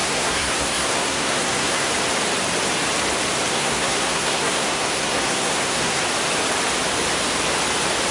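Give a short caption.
Heavy rain pouring steadily onto paving and leaves, a dense, even hiss with no thunder.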